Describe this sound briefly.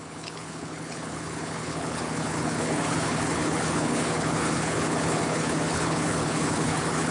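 A few light clicks of metal parts being handled.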